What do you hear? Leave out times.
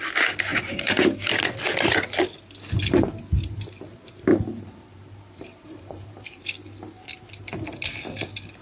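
Hot Wheels packaging being torn open and handled: irregular rips, crinkles and clicks of card and plastic.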